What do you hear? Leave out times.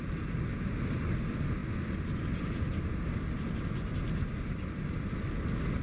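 Steady rumble of a moving car heard from inside the cabin.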